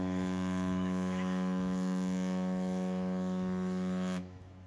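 A ship's horn sounding one loud, long, steady blast of a single deep pitch, cutting off about four and a half seconds in; it marks a ship launch.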